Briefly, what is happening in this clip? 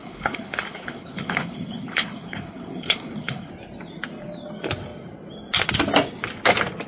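Irregular sharp clacks and knocks of stone on stone as stones are handled and set into a dry stone wall.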